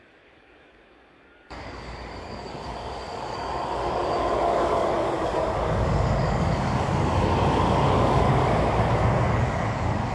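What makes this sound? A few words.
freight train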